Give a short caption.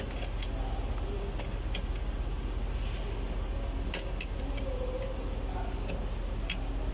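Sparse, light metallic clicks as a wrench turns a wind-back tool, screwing the piston back into a Fiat's rear brake caliper whose parking brake works through the piston, over a steady low hum.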